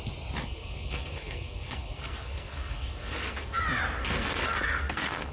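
Crows cawing, several calls in the second half, over a steady low rumble, with a sharp knock near the end.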